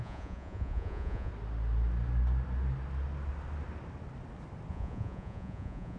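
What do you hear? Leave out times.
A car driving up slowly and coming to a stop.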